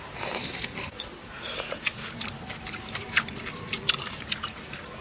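Close-up chewing and mouth smacking of people eating pieces of beef intestine from a chili soup, heard as a scatter of short irregular clicks.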